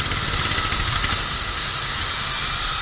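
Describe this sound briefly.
Motorcycle engine running, heard from the camera bike with wind rumble on the microphone.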